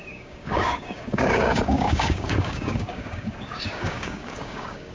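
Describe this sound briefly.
Dog play-growling.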